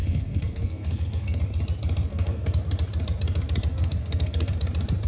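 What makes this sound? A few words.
motorcycle engine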